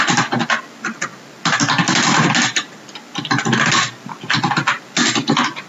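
Typing on a computer keyboard: clusters of keystrokes in several bursts with short pauses between them, stopping about five and a half seconds in.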